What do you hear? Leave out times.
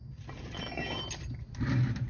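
Handling noise as the camera is moved and repositioned.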